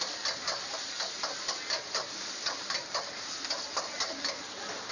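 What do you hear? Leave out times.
Noodles and greens sizzling in a hot wok.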